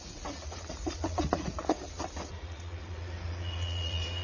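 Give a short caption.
Chickpeas, onions and green chillies sizzling in a nonstick frying pan while a wooden spatula stirs and scrapes them, with frequent short knocks against the pan.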